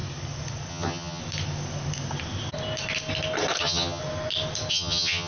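Mustard and cumin seeds spluttering in hot oil in a small pan as a tempering fries, with scattered sharp pops that come thicker about two and a half seconds in, over a low steady hum.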